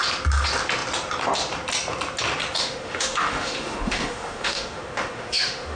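Small hard plastic toys being handled, clicking and clattering against each other and a hard surface in irregular knocks.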